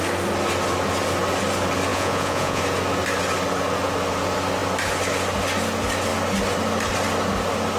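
A long-handled metal ladle scrapes and knocks against a large iron wok while palm-sugar (gula Melaka) syrup is stirred and poured, over a steadily running gas burner. The noise is dense and steady, with sharp clanks every second or so.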